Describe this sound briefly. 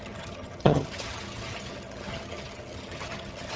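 A metal scoop digging soft shea butter out of a plastic bag, the bag crinkling, with dull knocks as the butter is handled and dropped into a plastic container.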